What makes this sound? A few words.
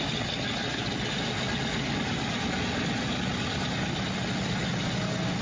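aircraft engine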